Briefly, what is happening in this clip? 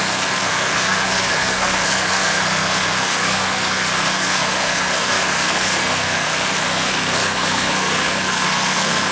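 Pontoon boat's outboard motor running steadily under way: a constant hum under an even hiss that does not change.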